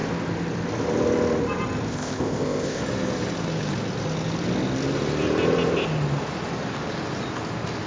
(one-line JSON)
{"title": "Santiago de Cuba, calle Alameda y Trinidad", "date": "2003-12-10 12:06:00", "latitude": "20.03", "longitude": "-75.83", "altitude": "9", "timezone": "America/Havana"}